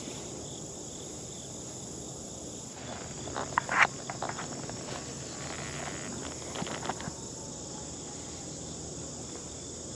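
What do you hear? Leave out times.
Steady, high-pitched insect chorus.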